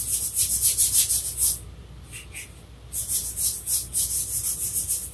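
Watercolour paintbrush scrubbing back and forth on wet paper: faint, quick, hissing strokes, several a second, with a pause of about a second just past the middle.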